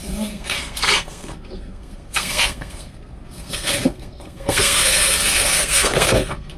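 Cardboard graphics-card box being handled on a table: a few short scrapes and rubs, a click about four seconds in, then a steady sliding scrape lasting about a second and a half, as of the inner box sliding out of its sleeve.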